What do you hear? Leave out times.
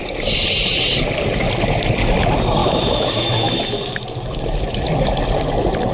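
A scuba diver breathing through a regulator, heard underwater.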